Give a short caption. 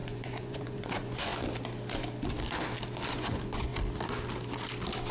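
Scissors scraping and snipping at the plastic shrink wrap on a cardboard trading-card box, with the loose plastic crinkling.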